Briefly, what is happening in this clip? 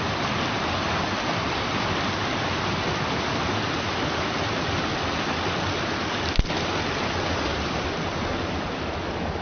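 Mountain stream water rushing steadily.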